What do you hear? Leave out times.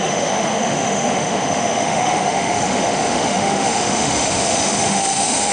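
H5 series Shinkansen cars pulling out of the station and sliding past at close range: a steady rush of wheels and running gear.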